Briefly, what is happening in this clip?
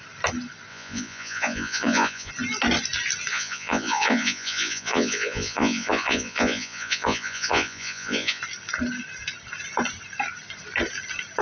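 Wooden spatula stirring sliced onions, garlic and green chillies in a non-stick wok, with irregular knocks and scrapes against the pan over the steady sizzle of hot oil.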